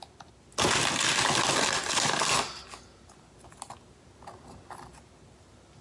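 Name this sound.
food packaging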